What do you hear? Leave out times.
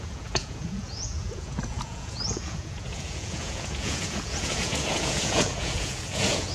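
Outdoor animal sounds.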